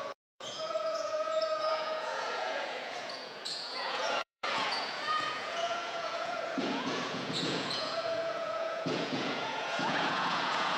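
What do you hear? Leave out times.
Basketball being dribbled on a hardwood court, irregular thuds of the ball, amid voices and crowd noise in a large arena.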